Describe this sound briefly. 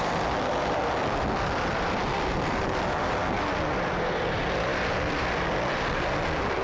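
A 50cc two-stroke motorcycle engine running under way at speed, with heavy wind noise on the microphone.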